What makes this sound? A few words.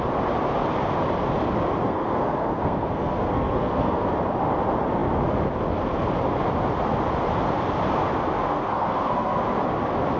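wind noise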